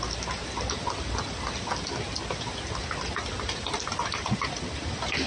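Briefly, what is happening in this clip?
A red fox eating from an enamel bowl.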